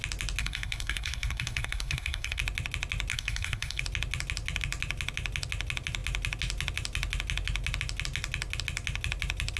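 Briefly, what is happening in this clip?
Fast, continuous typing on a mechanical keyboard fitted with lubed Cherry MX Black linear switches, PBT keycaps and an FR4 plate.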